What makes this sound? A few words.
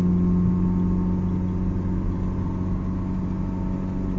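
car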